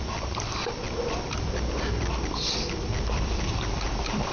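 A pug breathing noisily and snorting, with scattered light clicks, one sharper click about a second in, and a short hiss a little past halfway.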